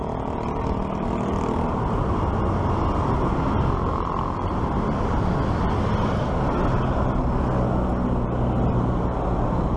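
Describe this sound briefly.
Steady road-traffic noise from cars and motorcycles in the lanes beside a bike lane, heard from a moving bicycle.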